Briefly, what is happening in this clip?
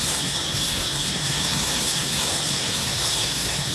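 Outdoor ambience: a steady high insect drone over a low, even rumble.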